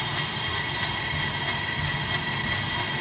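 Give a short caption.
AMMCO brake lathe's cutting bits taking a rough cut across a large spinning brake rotor: a steady scraping hiss with a high ringing tone and no chatter, because the tooling is damping the vibration.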